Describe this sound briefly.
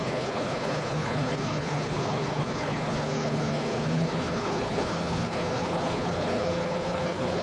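GM Classic city bus heard from inside its passenger cabin while under way: a steady diesel engine drone with a higher whine that slowly rises and falls.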